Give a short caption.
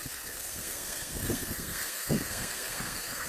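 Wind buffeting the microphone during a ski run, over a steady hiss of skis sliding on snow.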